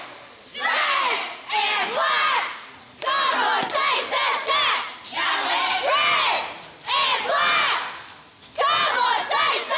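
A cheerleading squad of girls shouting a cheer in unison, in short rhythmic chanted phrases with brief pauses between them.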